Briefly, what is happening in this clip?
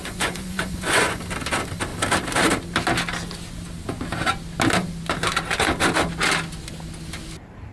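Kindling fire crackling and popping inside a small titanium wood stove.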